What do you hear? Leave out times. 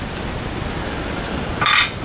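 A few sharp metallic clicks and a short scrape as tools are picked up and handled on a soldering bench.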